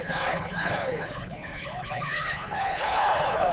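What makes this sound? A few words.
crowd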